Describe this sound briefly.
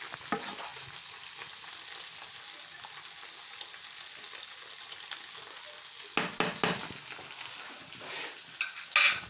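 Food sizzling in a pan on an electric hob.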